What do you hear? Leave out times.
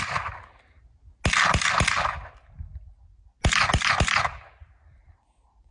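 Gunfire from a semi-automatic carbine.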